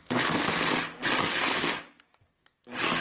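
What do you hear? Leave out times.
Electric mini chopper (food processor) mincing raw pork chunks: after two faint clicks, the motor runs in a couple of short pulses, pauses briefly.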